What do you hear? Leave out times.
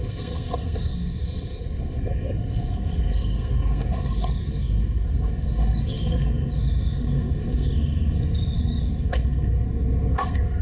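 Cleaver chopping through a whole fish onto a round wooden chopping board.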